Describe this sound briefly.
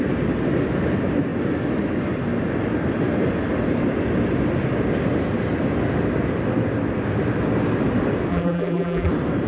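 Freight cars of a CN manifest train rolling past: steel wheels running on the rails in a steady rumble.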